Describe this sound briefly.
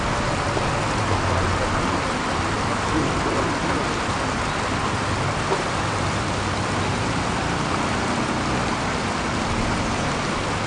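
Steady ambience of a shallow city stream: water running over rocks and small fountain jets in an even hiss, with a low rumble of road traffic underneath.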